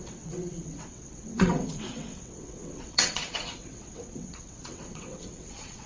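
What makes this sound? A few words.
plastic bottle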